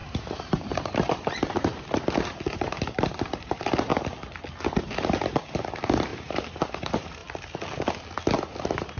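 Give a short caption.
Many fireworks and firecrackers going off together in rapid, continuous popping and banging.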